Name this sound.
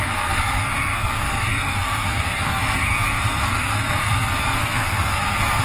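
wind noise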